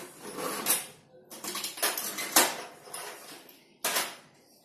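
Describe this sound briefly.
Hard plastic Paw Patrol toy vehicles clattering and clicking as they are handled and set onto a plastic toy truck, in irregular knocks and short scrapes.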